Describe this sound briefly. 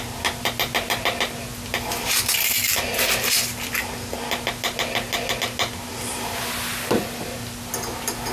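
Clinking, scraping and rattling of lab glassware, a jar and a utensil while a sodium ferrocyanide solution is being mixed.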